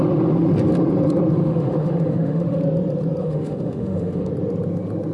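Car engine and road noise heard from inside the cabin, easing off as the car slows to pull into a filling station, with faint regular ticking.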